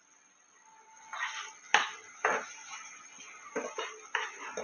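Steel slotted spoon stirring and scraping chopped onions and ginger-garlic paste frying in oil in a nonstick kadai. It makes a run of irregular scrapes and knocks against the pan, the sharpest about two seconds in, over a light sizzle.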